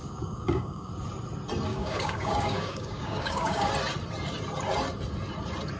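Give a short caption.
Spiced cooking water being stirred in a large stockpot with a slotted plastic spatula.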